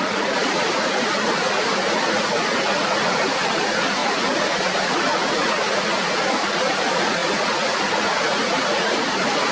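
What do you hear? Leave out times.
Steady rush of white-water river rapids churning over rocks, an even hiss-like noise that holds unchanged throughout.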